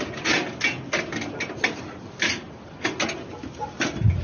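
Irregular light clicks and knocks, about a dozen spread over a few seconds, with faint rubbing between them.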